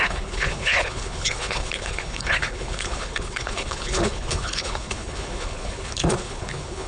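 European badger foraging close by, rustling and nosing through grass with quick crackles. Two louder knocks come through, the louder one about five and a half seconds in as the badger comes right up to the camera.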